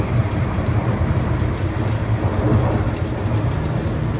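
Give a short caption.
Four-engine jet airliner passing high overhead: a steady, distant low rumble of its engines.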